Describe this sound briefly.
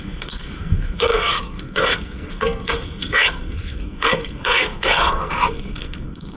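A metal spoon scraping and tapping against a non-stick pan, gathering leftover fried noodles: many short, irregular clicks and scrapes.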